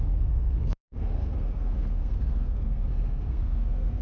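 In-cabin road noise of a vehicle driving on a gravel road: a steady low rumble of tyres and engine. It drops out to silence for a moment about a second in, then resumes.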